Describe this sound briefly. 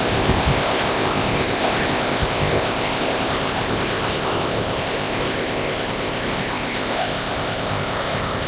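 Waterfall pouring down a rock cliff into a pool: a steady, even rush of falling water.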